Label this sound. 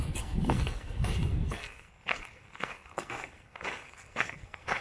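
footsteps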